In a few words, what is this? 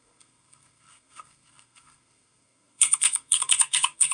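mechanical keyboard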